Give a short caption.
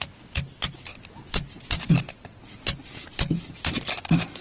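A flat metal tool scraping and prying at wet, gritty soil and rock, with short clicks, scrapes and crumbling grit.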